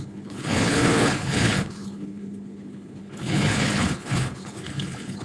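Industrial sewing machine stitching silky sheet fabric in short runs: a brief run at the start, a longer one from about half a second in, and another from about three and a half seconds in. A steady low hum continues between the runs.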